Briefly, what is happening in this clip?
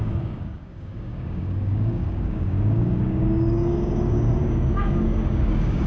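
Street traffic: engines of passing cars and motorbikes over steady road noise.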